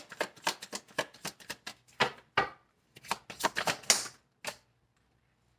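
A tarot deck being shuffled by hand: a quick run of crisp card flicks and slaps that stops about four and a half seconds in.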